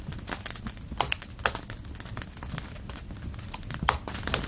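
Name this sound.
footsteps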